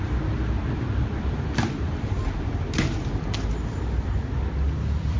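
Street ambience: a steady low rumble of city traffic, with a few short sharp knocks from a BMX bike about two and three seconds in.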